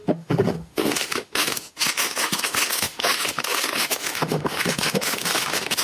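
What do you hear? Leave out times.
Close-up packaging handling: a cardboard box and plastic-wrapped items crinkling, rustling and scraping as they are unpacked and tipped into a plastic storage box, with small knocks of plastic. The sound comes in short edited stretches that cut off abruptly.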